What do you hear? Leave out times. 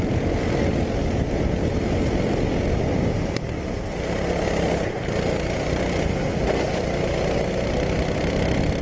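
Performance go-kart's small engine running hard on track, heard from on board, its pitch rising and falling.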